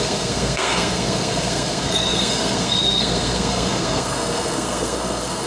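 A stainless steel pot set down on a glass induction cooktop with one sharp clank about half a second in, followed by two short high beeps from the cooktop's touch controls, over a steady low hum.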